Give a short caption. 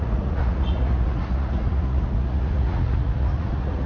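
Street traffic noise: motor vehicles on a cobblestone street.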